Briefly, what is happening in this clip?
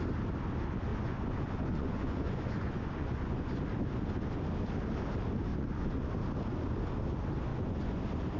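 Steady tyre, road and wind noise of a Tesla Model Y Long Range on the move, an electric car with no engine sound.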